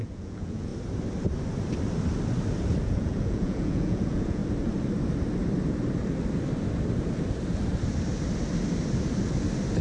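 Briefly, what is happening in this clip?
Steady rushing noise of wind buffeting the microphone over a small stream running through rocks.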